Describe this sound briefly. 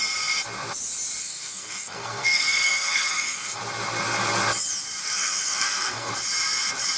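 Small narrow-belt sander with a 40-grit belt grinding the corners off an aluminum plate: a steady rasping hiss that breaks off several times for a moment as the plate is lifted from the belt, leaving the motor's low hum.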